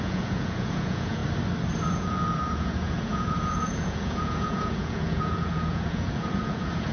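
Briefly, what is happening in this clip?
Heavy diesel engines of a Terex RH170 hydraulic mining shovel and a Hitachi haul truck running steadily under load.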